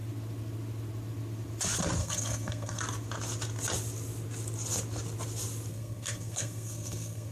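A cat scrabbling on cardboard inside a box as it bats at a small plastic cap ring: a run of scratches and light clicks that starts about two seconds in, with sharper ones soon after and twice near the end, over a steady low hum.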